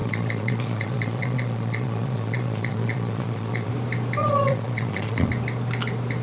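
Short high key beeps from a mobile phone being texted on, several a second in irregular runs, over a steady low electrical hum. About halfway through comes one brief falling, voice-like cry.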